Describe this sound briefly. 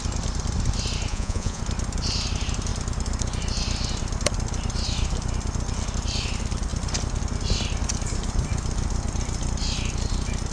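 Steady low rumble of wind buffeting the camera microphone.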